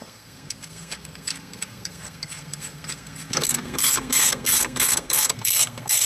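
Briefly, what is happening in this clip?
A socket ratchet clicking as it runs a strut-mount nut down on the front strut tower.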